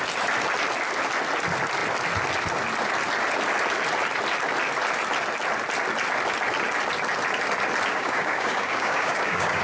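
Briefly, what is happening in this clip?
Audience applauding steadily for an award recipient.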